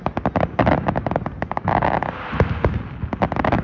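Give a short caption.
Fireworks display.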